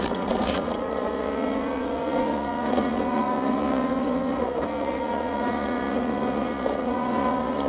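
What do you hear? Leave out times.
Rally car engine heard from inside the cabin, pulling hard with its pitch climbing steadily through a gear.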